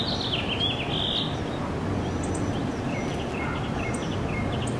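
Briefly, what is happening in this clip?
Birds chirping and calling over a steady outdoor background hiss.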